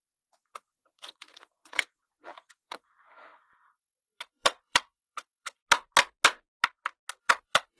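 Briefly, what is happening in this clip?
Small neodymium magnetic balls clicking and snapping together as strips of them are joined into a panel. Sharp clicks come in quick runs.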